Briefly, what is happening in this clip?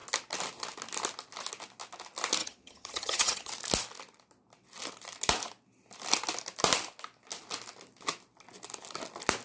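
Shiny plastic wrapper of an Oreo cookie pack crinkling in irregular crackly bursts as fingers tear it open.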